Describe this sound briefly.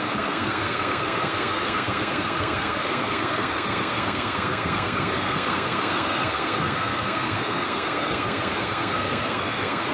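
Train being washed: a steady rush of spraying water with a constant high whine from the machinery.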